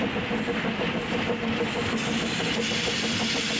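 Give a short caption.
Narrow-gauge steam locomotives at work hauling trains of slate wagons: a steady beat of exhaust with the wagons clattering over the rail joints, growing louder as the first train approaches.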